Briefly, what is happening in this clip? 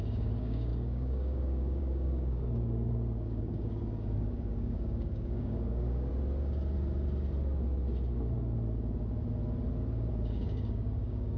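Off-road vehicle's engine running steadily as it crawls along a rock trail, a low drone that rises and falls a little in pitch with the throttle.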